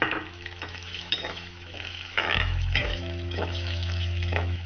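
Cubed raw potatoes frying in hot oil in an aluminium kadhai, sizzling steadily while a spatula stirs them, scraping and knocking against the pan every second or so.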